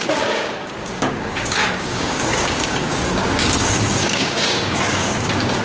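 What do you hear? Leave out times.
Hot oil in a deep fryer crackling and sizzling steadily as small red shrimp are tipped in from a steel bowl, with many sharp pops throughout.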